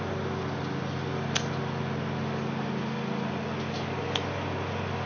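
Steady outdoor background hiss with a low, even hum underneath, broken by two brief sharp ticks about one and four seconds in.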